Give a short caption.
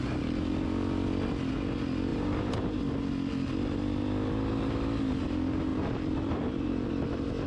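Honda CRF250F's single-cylinder four-stroke engine running under way, heard from on the bike, with its pitch rising and falling a little as the throttle changes.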